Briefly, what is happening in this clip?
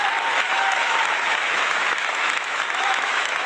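Crowd applauding.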